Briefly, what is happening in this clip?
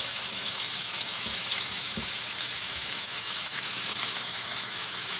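Delicata squash slices sizzling in butter in an electric skillet, a steady frying hiss.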